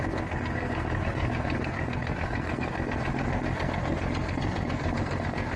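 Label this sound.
diesel engine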